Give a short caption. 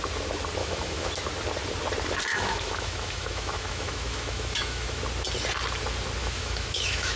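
Fish-and-taro curry gravy boiling in a pot, with a few short clicks and soft splashes as fried fish pieces go in and a metal spatula touches the pot.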